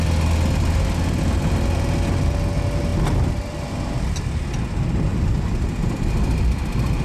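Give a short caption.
A car engine running.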